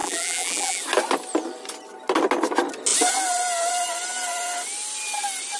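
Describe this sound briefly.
Small handheld electric grinder with a sanding disc running against a welded steel hollow-section frame, its whine dipping and rising as it is pressed and moved along the metal.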